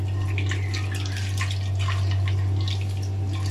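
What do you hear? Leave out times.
A hand stirring a thin liquid spice marinade in a glass bowl: small irregular wet splashes and drips, over a steady low hum.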